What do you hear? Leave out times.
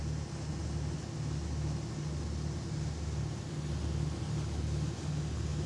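Motorboat under way.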